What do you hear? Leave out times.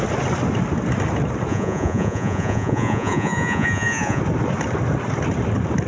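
Wind rushing over the microphone of a moving motorcycle, with engine and road noise underneath.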